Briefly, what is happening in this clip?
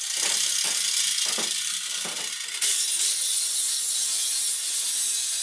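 Handheld electric circular saw cutting wooden boards, one cut after another with short changes between them.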